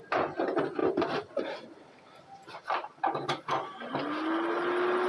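Several sharp clicks and knocks, the loudest just after the start. About three and a half seconds in, the desktop PC powers on and its CPU cooler and power-supply fans spin up: a rising hum that settles into a steady whir.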